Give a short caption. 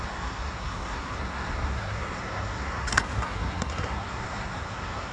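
Steady outdoor background noise, an even hiss over a low rumble.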